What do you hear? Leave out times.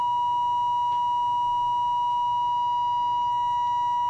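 Steady, unwavering test tone from the loudspeaker of a NordMende Elektra 58 valve radio: the signal generator's modulation received on long wave at 210 kHz during alignment. It is heard while the long-wave coil is slid along the loopstick ferrite rod to peak the output.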